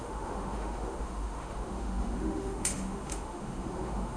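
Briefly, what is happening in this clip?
A person chewing a mouthful of Mom's Touch Thigh Burger, a fried chicken thigh burger, with many short wet mouth clicks and smacks scattered throughout.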